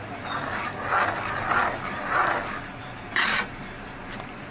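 Metal spoon scraping and stirring a thick, granular milk-and-mango mixture in a pan: a run of short scrapes about half a second apart, with one louder, sharper scrape about three and a half seconds in.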